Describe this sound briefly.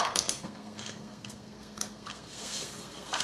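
Needle-nose pliers and the small metal clutch weights and spring of a string trimmer clinking and scraping as they are worked into place.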